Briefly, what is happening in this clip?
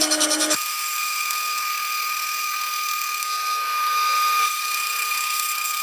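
CNC spindle whining steadily while a small end mill cuts slots in an aluminium part.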